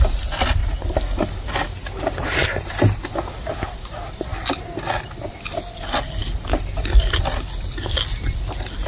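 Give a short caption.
Irregular crackling and rustling of rice plants brushing and snapping against someone wading through a paddy field.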